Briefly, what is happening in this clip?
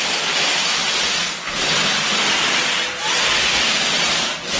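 Paint roller on an extension pole rolling wet fixateur primer over a plastered wall.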